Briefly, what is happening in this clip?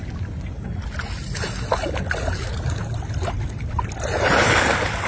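Water splashing and sloshing as catfish thrash in a net at the water's edge, with wind rumbling on the microphone and a few sharp knocks from handling the net.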